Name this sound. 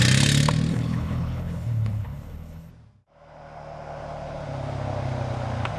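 ATV engine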